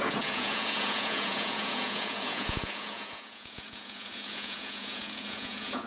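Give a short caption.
Wire-feed (MIG) welder tack-welding a steel plate onto a go-kart frame.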